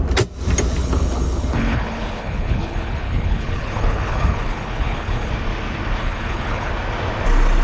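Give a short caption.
Semi truck on the move: steady engine and road noise that changes abruptly several times.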